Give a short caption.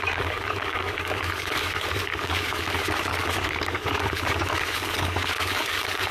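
Bicycle tyres rolling over a dirt track covered in dry leaves.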